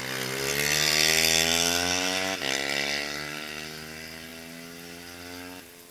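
A motorcycle engine on the track accelerating, its pitch climbing, then a gear change about two and a half seconds in and a second climb. It grows louder, fades, and drops away sharply near the end.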